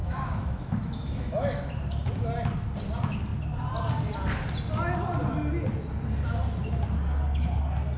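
A basketball bouncing on a hard court among players calling out and chattering, with several short sharp knocks scattered through. A steady low hum runs underneath.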